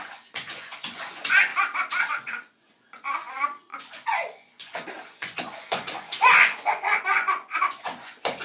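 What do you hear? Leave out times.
Toddler laughing in repeated short bursts, with bathwater splashing in a tub.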